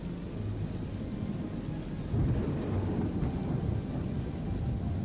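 Thunderstorm: heavy rain falling steadily, with a low rumble of thunder swelling about two seconds in.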